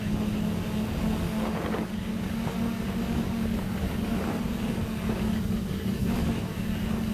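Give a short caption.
DJI F450 quadcopter's motors and propellers buzzing steadily in flight, heard from the onboard camera, the pitch shifting slightly as the craft manoeuvres, with wind rushing over the microphone.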